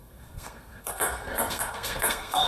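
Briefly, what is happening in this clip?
A table tennis ball clicking off bats and the table.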